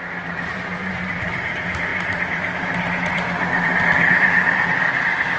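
Model diesel locomotive running on its track with its onboard sound playing a steady diesel engine note, swelling to its loudest about four seconds in as the train passes close, then easing.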